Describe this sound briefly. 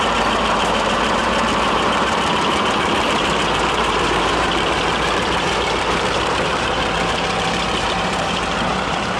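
Class 35 Hymek diesel-hydraulic locomotive D7076's Maybach V16 diesel engine under power as it departs with a train of coaches.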